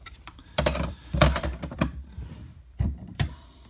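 Hard plastic PSA grading slabs clacking against each other as they are shuffled in the hands: an irregular run of sharp clicks, loudest about one and a half seconds in.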